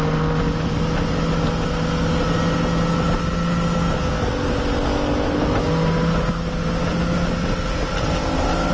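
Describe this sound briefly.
A vehicle engine droning steadily under way, its pitch dipping slightly and recovering several times, over road and wind rush.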